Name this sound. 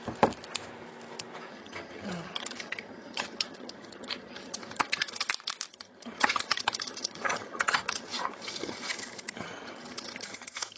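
tablet battery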